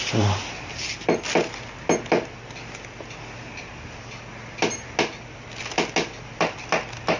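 About a dozen light, sharp clicks or taps, mostly in quick pairs, over a faint steady low hum.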